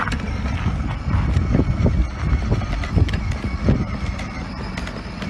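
Child's battery-powered ride-on toy motorcycle driving over asphalt: plastic wheels rumbling steadily, with irregular knocks as it rolls and turns.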